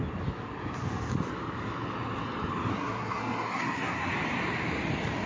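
A distant engine droning, growing louder and rising a little in pitch in the middle, over a low rumble of traffic.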